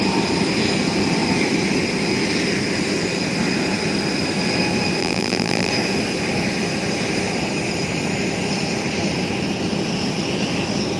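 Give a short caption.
Steady jet-aircraft turbine whine, a high steady whistle over a dense rumble.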